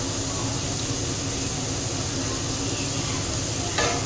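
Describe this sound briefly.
Chopped onions and ginger sizzling steadily in hot oil in an aluminium kadai.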